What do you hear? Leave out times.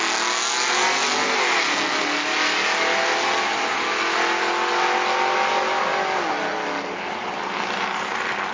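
A 3.8 V6 Mustang and a late-model Pontiac GTO drag racing. They idle at the starting line.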